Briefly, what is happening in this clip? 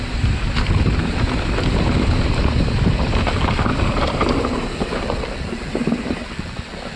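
Mountain bike rolling fast down a dirt forest trail: knobby tyres on dirt and leaf litter with a steady rumble, and the bike clattering and knocking over bumps. Wind rushes across the camera's microphone.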